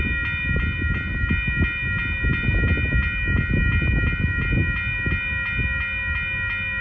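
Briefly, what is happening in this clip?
Railroad grade-crossing warning bell ringing steadily in a fast, even rhythm, set off by a railroad hi-rail truck on the tracks rather than a train.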